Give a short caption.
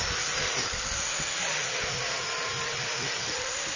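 Electric angle grinder running steadily at full speed, its disc held against an air rifle's steel barrel to grind off rust.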